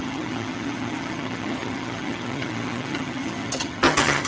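Steady hum of a workshop fan, with a brief clatter of loose bolts being picked through near the end.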